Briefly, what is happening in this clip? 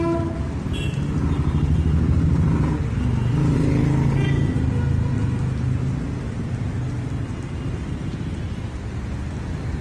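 Rain and road-traffic ambience: a steady hiss of rain on a road with vehicles passing.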